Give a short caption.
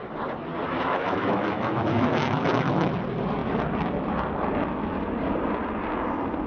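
F-16 fighter jet's engine noise as it flies past.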